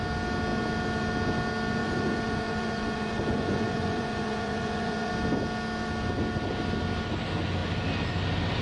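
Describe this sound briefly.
Steady machinery hum of a Great Lakes freighter's engines, heard from the ship, holding several fixed tones.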